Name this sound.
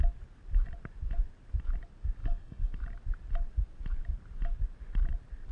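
footsteps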